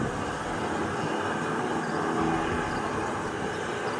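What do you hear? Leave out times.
Embraer VC-2 (Embraer 190) jet on final approach, its two turbofan engines giving a steady rushing hum that grows slightly louder as it nears.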